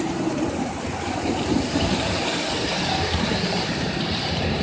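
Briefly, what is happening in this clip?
H0-scale model trains running along the layout's tracks.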